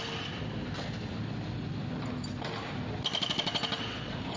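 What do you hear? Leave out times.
Excavator diesel engines running steadily while broken asphalt is dug and loaded into a dump truck, with scraping and clattering of debris.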